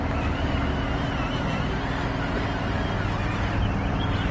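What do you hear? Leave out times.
An engine running steadily.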